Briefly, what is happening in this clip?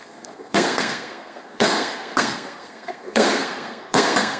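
Fireworks going off in a loud string of bangs.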